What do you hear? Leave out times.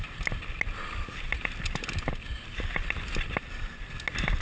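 Mountain bike riding fast down a rocky dirt singletrack: tyres rolling over dirt and stones with a low rumble, and the bike's chain and parts rattling and clicking irregularly the whole way.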